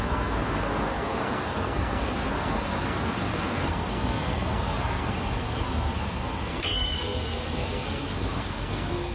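Steady noise of a wet street in the rain. About seven seconds in, a single short, bright metallic ding.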